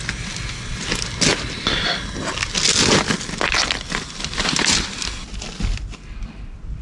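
Boiled lobster being pulled apart by hand: its shell cracks and crunches with tearing, crinkling noises, a few sharp cracks standing out, the loudest a little past halfway.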